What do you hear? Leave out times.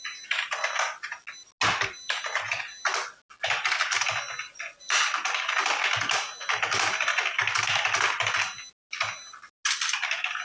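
Computer keyboard typing, faint, in quick runs of keystrokes broken by short pauses.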